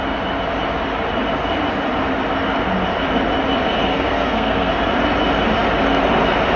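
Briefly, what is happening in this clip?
EWS Class 66 diesel locomotive passing slowly at the head of a freight train of bogie hopper wagons, its two-stroke V12 diesel engine giving a steady drone that grows louder as it draws level. Behind it the wagons roll by with a thin, steady wheel squeal and two sharp clicks over the rail joints.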